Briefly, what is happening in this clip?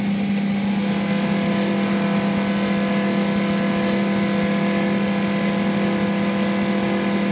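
Small engineer's lathe running at steady speed, its motor and drive giving a constant hum, while a cam is copy-turned from a pattern with a follower.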